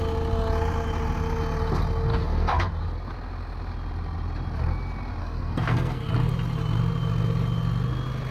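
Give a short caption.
JCB 3DX backhoe loader's diesel engine running steadily as the machine works, its pitch shifting now and then, with a steady whine over it and a few sharp clanks.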